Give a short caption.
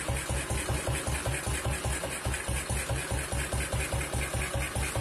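Single-cylinder BSA motorcycle engine idling through its chrome exhaust.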